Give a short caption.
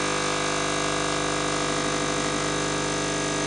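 Krups Nescafé Dolce Gusto capsule coffee machine brewing a lungo, its pump running with a steady hum as it forces water through the capsule.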